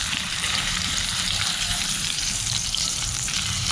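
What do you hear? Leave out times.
Steak sizzling in a cast-iron skillet over a wood fire: a steady frying hiss dotted with small pops and crackles.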